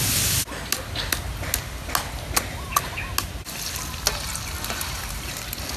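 Wooden pestle pounding in a clay mortar: about seven sharp knocks, two or three a second, starting about half a second in and stopping about three seconds in.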